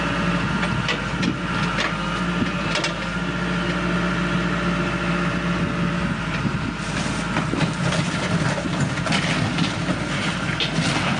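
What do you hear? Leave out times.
Case backhoe loader's diesel engine running steadily, its pitch stepping up and down a few times as the hydraulics are worked.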